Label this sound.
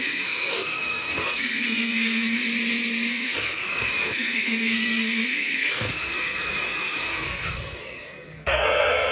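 vacuum motor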